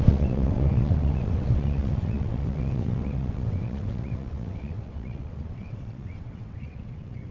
Nantian Coast Water Park, 台東縣達仁鄉台26線 - the waves
At the beach, Sound of the waves, Hiding behind the stone area, Birds
Zoom H2n MS+XY
28 March 2018, ~09:00